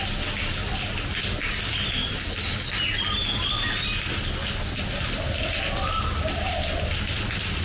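Steady monsoon rain falling on foliage, with individual drops ticking through the hiss. A bird gives a few short high chirps about one and a half to three and a half seconds in.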